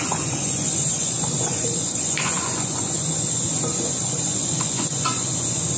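A steady high-pitched buzz in the background, with a few faint light clicks as small onion and garlic pieces are dropped by hand into a steel mixer-grinder jar.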